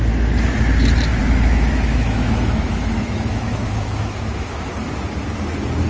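A car passing on the road, loudest about a half to one and a half seconds in and then fading as it drives away, over a low steady rumble.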